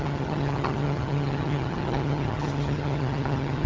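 Steady low mechanical hum from a running machine, unchanging in pitch, with a few faint light clicks.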